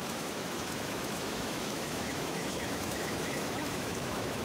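Sea surf washing over and around shore rocks: a steady rushing water noise.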